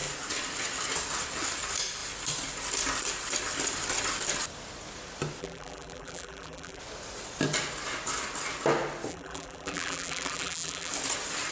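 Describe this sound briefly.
A wire whisk beating a cocoa-and-milk mixture in a steel pot, its wires clattering rapidly against the sides and bottom of the pot.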